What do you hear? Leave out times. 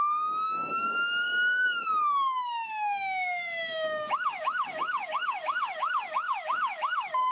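Fire engine siren on a MAN truck cycling through its tones: a slow wail rising and falling.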